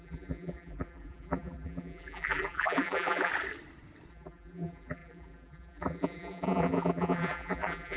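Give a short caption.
Water splashing in about five short bursts as a hooked carp thrashes at the surface beside a landing net.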